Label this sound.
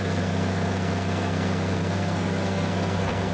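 garbage truck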